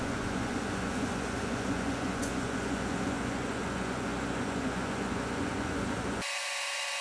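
Steady whooshing hum of a CO2 laser cutter at work, its exhaust blower and air-assist compressor running while the head cuts a test pattern in cardboard. The low part of the noise cuts out about six and a half seconds in.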